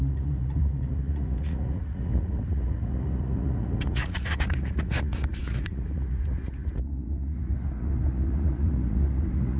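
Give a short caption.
A car driving, heard from inside the cabin.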